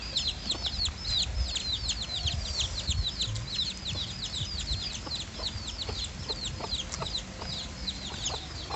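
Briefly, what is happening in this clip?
Chickens clucking, with a dense run of short, high, falling peeps.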